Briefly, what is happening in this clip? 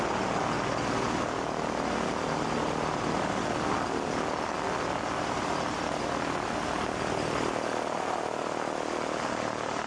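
Light propeller airplane's piston engine running steadily: an even drone with a low hum and no breaks.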